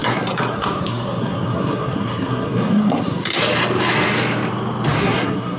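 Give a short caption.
Plastic clicks and rustling as a surprise-toy capsule is worked open and the small plastic toy inside is handled.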